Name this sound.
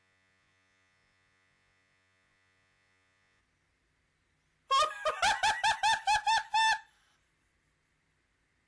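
laughter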